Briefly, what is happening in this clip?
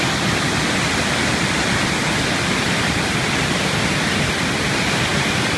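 Spokane River's Upper Falls thundering over a basalt ledge: a loud, steady roar of falling and churning white water, unbroken throughout.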